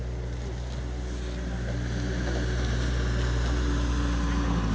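A car engine running steadily at low revs, growing gradually louder over the last few seconds.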